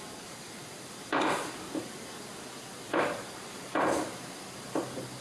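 Hard plastic knocks and clicks as a tail light's outer lens is pressed and seated onto its housing: about six short knocks, the first the loudest, the rest smaller and roughly a second apart.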